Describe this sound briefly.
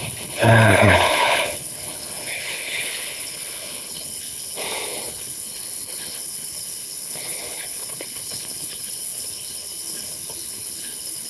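Crickets and other night insects trilling steadily.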